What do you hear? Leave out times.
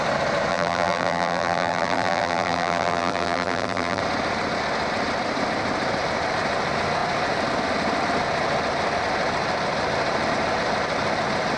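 A 1981 Chevrolet Citation's four-cylinder engine running steadily at an even speed, with no revving. It is heard through a worn, low-quality mono VHS camcorder recording.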